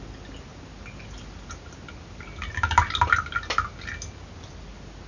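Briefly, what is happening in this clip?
Coffee poured from a French press into a cup of milk.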